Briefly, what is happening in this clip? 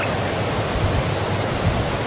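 Outdoor ambience in a palm garden: wind rumbling on the microphone in a few gusts, birds chirping now and then, and a steady high-pitched hiss underneath.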